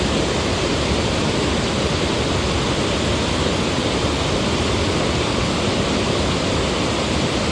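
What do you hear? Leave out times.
Steady rush of water spilling over a concrete weir into a shallow stream.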